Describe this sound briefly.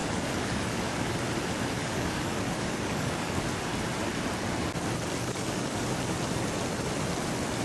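Heavy downpour: a dense, steady hiss of rain pouring onto a flooded street, with rainwater running over the pavement.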